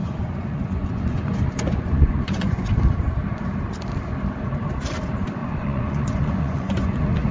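Steady low outdoor rumble, with a few faint light clicks as thermostat wire ends and meter leads are handled.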